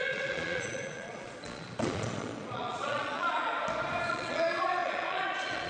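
Basketball being bounced on a sports-hall court amid shouted voices from players and the bench, echoing in the hall, with a sharp knock about one and a half seconds in.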